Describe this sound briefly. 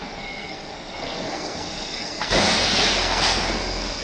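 Corrugated roofing sheet roll forming machine running, a steel sheet passing through its forming rollers: steady machine noise with a low hum.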